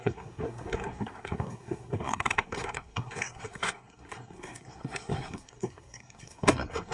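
Off-camera knocking, scraping and rustling from someone moving about and handling things, with two louder knocks about six and a half seconds in.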